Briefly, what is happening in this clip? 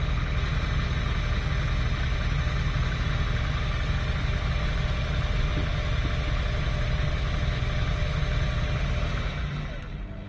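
Proxxon PD 250/e mini metal lathe running at regular turning speed, a steady hum with a whine of several steady tones, during a light deburring pass along a freshly cut external thread.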